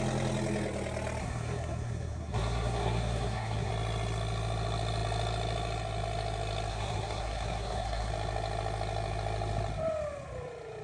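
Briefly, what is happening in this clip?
LiuGong backhoe loader's diesel engine running while it works.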